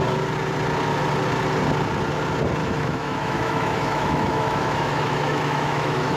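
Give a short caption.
Massey Ferguson 3095D tractor's diesel engine running steadily under load while pulling a four-bottom plough through the soil.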